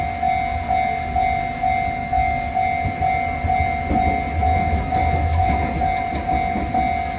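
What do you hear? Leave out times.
Kagoshima City tram running over the track at a level crossing.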